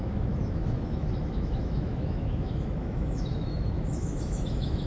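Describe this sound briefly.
Outdoor ambience.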